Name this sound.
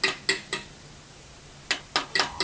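hammer taps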